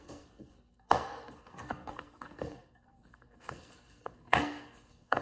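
Plastic clips of a third-gen Dodge Ram sun visor shell snapping loose as snap ring pliers pry the two halves apart: a sharp crack about half a second in and two more near the end, with lighter clicks and rattles between.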